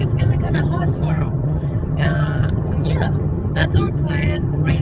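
A woman talking inside a moving car, over the steady low rumble of the car's engine and road noise.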